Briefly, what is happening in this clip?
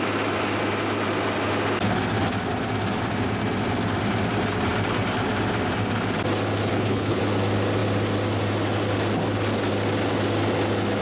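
Diesel engines of a Dynapac asphalt paver and the dump truck feeding it running steadily with a strong low hum while hot asphalt is laid.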